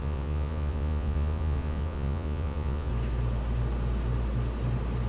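Steady low hum with a faint hiss and no clicks or changes: background room tone.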